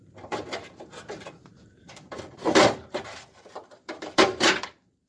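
An old steel parking brake cable being pulled out through its routing under a car, scraping and rubbing in uneven strokes. Two louder pulls come about two and a half and four and a half seconds in.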